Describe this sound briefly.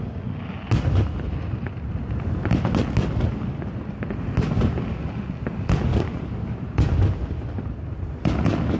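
Aerial fireworks display.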